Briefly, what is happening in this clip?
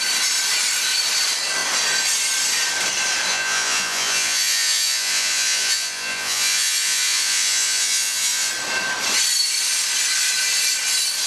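Loaded coal hopper cars rolling past: steel wheels on rail make a steady, harsh scraping with thin squealing tones running through it, dipping briefly now and then.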